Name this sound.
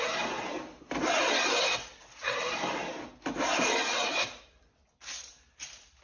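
hand plane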